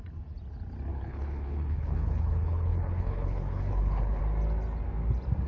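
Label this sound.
vehicle engine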